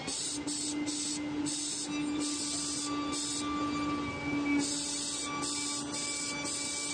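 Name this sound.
CNC router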